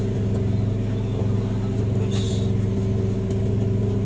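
A small engine running steadily at constant speed, a low even drone with overtones.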